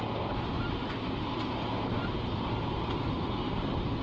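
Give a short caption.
White 4-270 four-wheel-drive tractor's Caterpillar 3208 V8 diesel running steadily under load while pulling a strip-till bar.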